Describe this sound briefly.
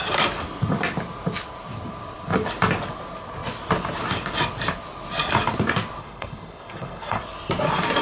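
Plastic K'nex rods and connectors being handled and fitted together on a wooden tabletop: scattered soft clicks and knocks.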